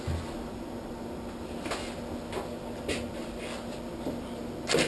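A DSLR camera's shutter firing once, a sharp mechanical click near the end, preceded by a few faint small clicks of the camera being handled.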